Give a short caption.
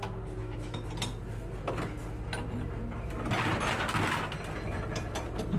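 Scattered metal clinks from work on a hydraulic pump clamped in a bench vise.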